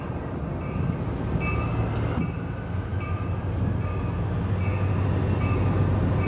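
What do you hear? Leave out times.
Norfolk Southern EMD SD40-2 diesel locomotive sounding its horn for a grade crossing in three blasts.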